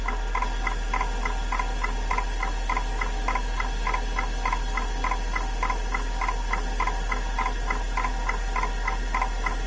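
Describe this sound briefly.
Kalok KL343 Octagon IDE hard drive ticking rapidly and evenly as its heads step from track to track during a surface scan for bad sectors, over the steady whine and hum of the running drive.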